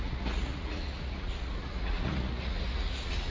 Ln., Wufeng Rd., Banqiao Dist., New Taipei City - Sound from construction site
Sound from construction site, Traffic Sound